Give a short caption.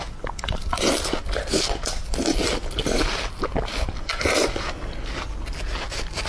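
Close-miked eating of watermelon: a metal spoon digging and scooping into the melon's red flesh, with irregular crunching bites and chewing of the fruit.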